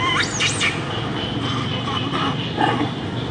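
Long-tailed macaque giving one short, high squeal under a second long, its pitch rising and swooping up and down, near the start.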